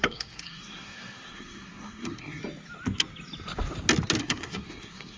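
Irregular knocks and taps in an aluminium boat as a small Murray cod flaps about on the floor and is grabbed at, with a quicker run of knocks in the second half.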